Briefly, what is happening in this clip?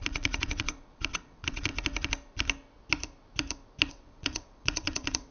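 Cherry MX Blue clicky switch on a switch tester pressed over and over, a sharp click with each press.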